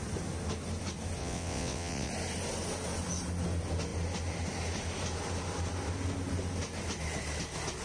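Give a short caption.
NI Railways Class 3000 diesel multiple unit running past at close range and pulling away: a steady low drone from its diesel engines, with the rumble of wheels on the rails.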